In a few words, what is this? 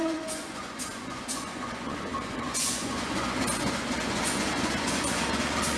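locomotive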